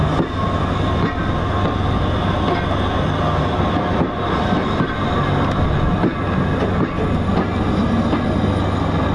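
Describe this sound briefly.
BR Class 33 diesel locomotive, with its Sulzer eight-cylinder engine, running past.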